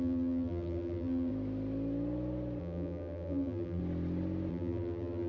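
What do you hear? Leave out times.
Recovery truck's engine running under steady load while towing a pickup up a slushy snow road. The revs rise and fall several times.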